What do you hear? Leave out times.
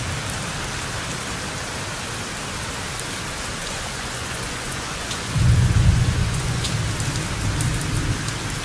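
Steady rain with scattered drips, and two low rumbles of thunder.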